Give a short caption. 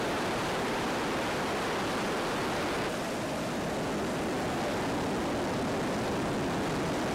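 Loud, steady rushing roar of beach wind and surf, near full scale on the camcorder microphone.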